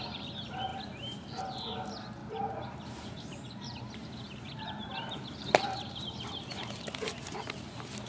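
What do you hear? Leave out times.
Birds calling.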